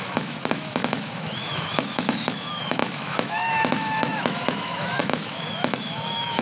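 Aerial fireworks bursting overhead: an irregular run of sharp bangs and crackles, about three a second.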